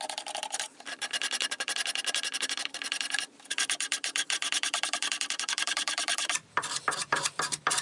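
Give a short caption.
Hand files shaping a birch saw handle: the metal teeth rasp across the wood in quick repeated strokes.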